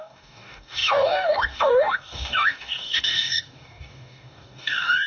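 A dog whining and whimpering in high, sliding cries, two swooping ones about half a second in, then a short steady squeal and a steady high whine starting near the end.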